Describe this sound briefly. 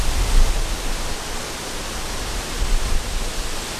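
Wind rushing past the microphone, with gusts buffeting it in a deep, uneven rumble.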